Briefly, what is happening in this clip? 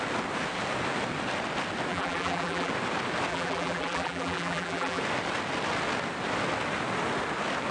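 Steady, loud rush of airflow over a camera carried on the nose of an RC motor glider in flight, with no clear motor tone above it.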